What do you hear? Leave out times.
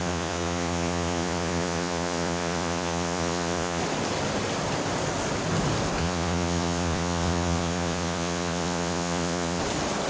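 Heavy rain pouring steadily, a dense, even hiss of a downpour that does not let up.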